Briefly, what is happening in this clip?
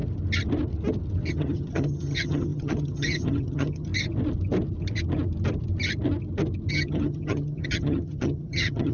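Inside a moving car's cabin, rain pattering on the roof and windshield in many short, irregular taps over a steady low hum of engine and tyres on a wet road.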